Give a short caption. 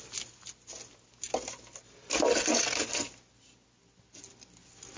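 Frilled dragon crunching a cricket in its jaws: a run of short, crackly crunches.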